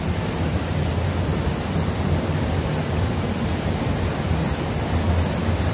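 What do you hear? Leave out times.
Steady rushing of a fast-flowing river over rocks.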